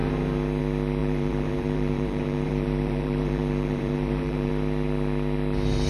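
Steady electrical mains hum with a stack of overtones, and no programme sound over it.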